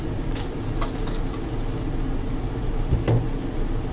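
Hands handling a thick stack of trading cards: faint light ticks of the cards, then one sharp knock about three seconds in, over a low steady electrical hum.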